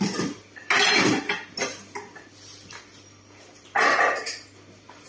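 Pots and dishes clattering in a kitchen sink as they are washed, in a few sudden bursts, the loudest about half a second in and about three and a half seconds in.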